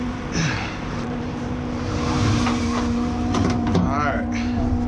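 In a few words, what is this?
machine hum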